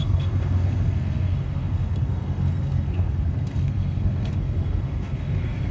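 Fishballs deep-frying in a wok of hot oil, a steady sizzle over a low, even rumble, with a few light clicks as the ladle and wire skimmer touch the wok.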